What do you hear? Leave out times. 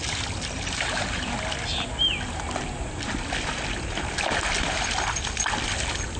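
Open-air ambience.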